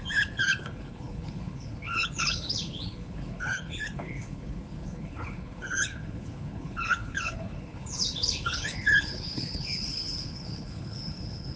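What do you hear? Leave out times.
Birds chirping: many short, high chirps and squeaks at irregular intervals.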